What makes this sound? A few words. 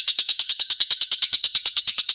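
kingfisher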